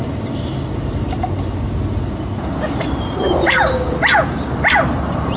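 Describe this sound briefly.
A quail calling.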